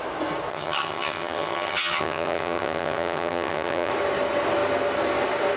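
Rice grains poured into a large aluminium pot of spiced water and stirred with a long iron ladle, with a few sharp clacks between about a half and two seconds in, over a steady, loud rushing noise.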